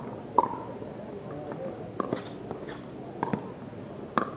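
Pickleball rally: paddles hitting a plastic pickleball, a series of sharp pocks at irregular intervals, some in quick pairs. Background voices murmur under them.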